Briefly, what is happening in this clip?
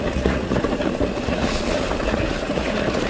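Mountain bike descending a rough dirt trail: steady rush of wind and tyre noise on the camera microphone, broken by frequent knocks and rattles as the bike hits bumps.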